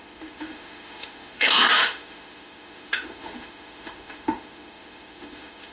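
Metal hand tools and bolts clinking against the drill press's metal base during assembly, with one loud metallic clatter lasting about half a second, one and a half seconds in, followed by a few lighter clicks.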